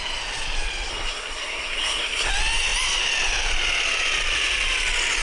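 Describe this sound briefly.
Electric motor of a Reely Eraser RC car whining as it speeds up and slows along the tarmac, its pitch gliding up and down.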